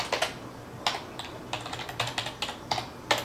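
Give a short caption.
Typing on a computer keyboard.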